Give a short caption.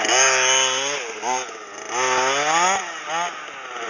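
Redcat Rally 1/5-scale RC car's gasoline two-stroke engine with a tuned pipe, idling steadily.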